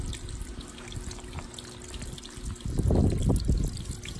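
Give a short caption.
Water trickling steadily into a garden pond, with a faint steady hum underneath.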